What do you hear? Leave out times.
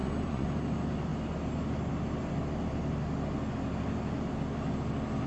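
Caterpillar 3406E inline-six diesel in a Kenworth pulling hard up a steep grade, heard from inside the cab as a steady, loud, low engine drone.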